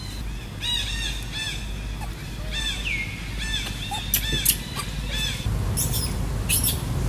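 Short, high-pitched arched chirping calls repeated several times a second, with one longer call that slides down in pitch, stopping a little past halfway; a few sharp clicks follow near the end.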